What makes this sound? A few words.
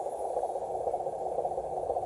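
RC truck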